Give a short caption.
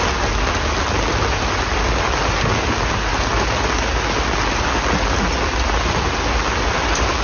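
Chicken pieces deep-frying in hot oil: a steady sizzling hiss with scattered small crackles.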